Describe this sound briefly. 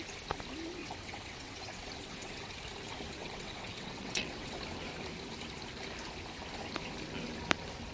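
Small fountain trickling, faint and steady.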